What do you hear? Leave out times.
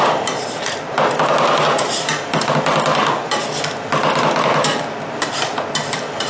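Two metal spatulas chopping and scraping strawberry yogurt ice cream on a frozen steel plate for rolled ice cream.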